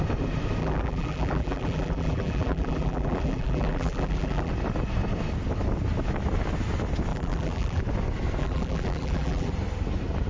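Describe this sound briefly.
Wind buffeting the microphone of a moving camera: a loud, steady low rumble, with faint vehicle noise in it.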